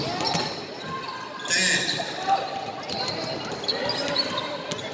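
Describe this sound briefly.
Basketball game in a gym hall: players and spectators calling out over the play, and a ball being dribbled on the wooden court.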